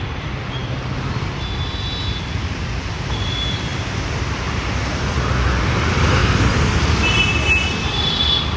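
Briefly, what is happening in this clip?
Busy city road traffic.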